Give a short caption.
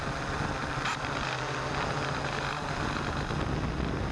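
S650APM hexacopter's electric motors and propellers whirring steadily, picked up by the small camera riding on the craft.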